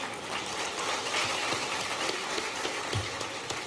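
Audience applauding: many hands clapping at once in a dense patter.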